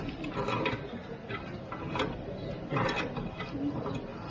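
Hand ratchet wrench clicking as it turns a bolt on a car's rear suspension, a bolt that now turns freely; a string of separate irregular clicks.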